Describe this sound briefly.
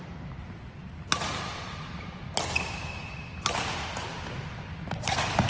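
Badminton rally in a large, echoing hall.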